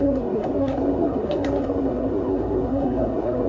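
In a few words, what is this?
hum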